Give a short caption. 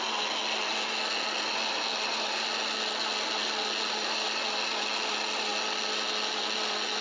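ORPAT electric mixer grinder running steadily, its motor spinning a stainless-steel jar of ginger, garlic and water into a paste.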